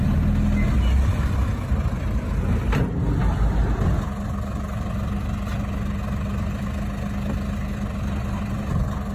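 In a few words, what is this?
diesel engine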